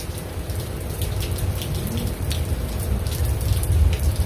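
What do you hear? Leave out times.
Steady rain falling, with many close drops and drips ticking over an even hiss.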